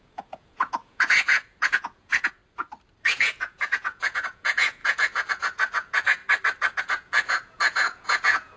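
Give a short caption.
Coucal calling: a few single notes.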